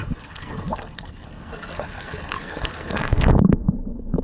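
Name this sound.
water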